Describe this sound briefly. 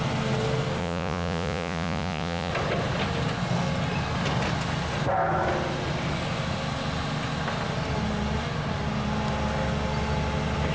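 Volvo wheeled excavator's diesel engine running steadily under load, with a wavering whine above it. Occasional clanks and crunches as the machine works the demolition rubble.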